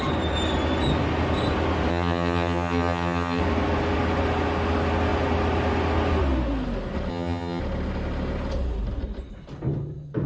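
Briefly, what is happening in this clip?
Bobcat S185 skid steer's Kubota diesel running at working throttle, with a steady whine and the clanking of its steel over-the-tire tracks as it drives.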